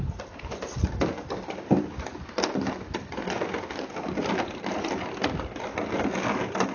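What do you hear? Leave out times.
Storm wind gusting on the microphone, with a crackling patter of rain.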